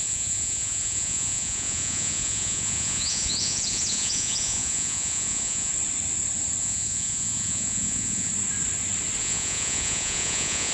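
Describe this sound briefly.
Insects trill steadily on one high pitch.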